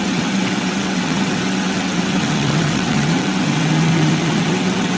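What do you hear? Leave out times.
Cabin sound of a 2006 MCI D4500CL coach: its diesel engine running under a steady hum.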